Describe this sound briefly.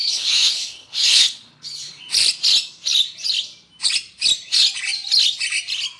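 Javan myna (jalak kebu) calls played as a bird-lure recording.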